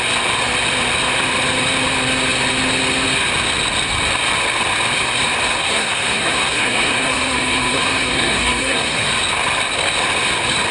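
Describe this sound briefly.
Open 500cc micro sprint car's engine running hard at racing speed, heard from an onboard camera.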